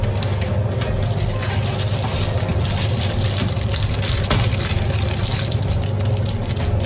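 A packet of rolled puff pastry being unwrapped, with rustling, crinkling and handling clicks and one sharp knock about four seconds in. A steady low hum runs underneath.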